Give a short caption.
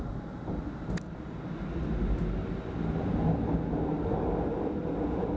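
Interior of an MTR C-Train pulling away from a station.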